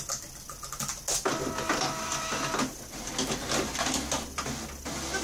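Laptop keyboard typing, ending in one sharper keystroke a little under one and a half seconds in. Then an inkjet printer's motors start whirring, with clicks and taps from its mechanism, settling into a lower steady hum near the end: the printer waking up for an incoming print job.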